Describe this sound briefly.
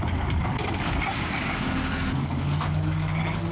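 Garbage trucks at work in quick succession: diesel engines running while automated arms lift and dump carts and a compactor packs, with knocks and clanks.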